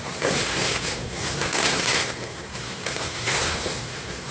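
Bubble wrap crinkling and rustling as it is pulled off a stack of wooden plates, in irregular louder swells.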